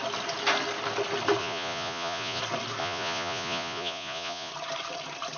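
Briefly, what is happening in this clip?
Water running from a hose into the solution tank of an IGEBA TF35 thermal fogger, flushing the tank with clear water.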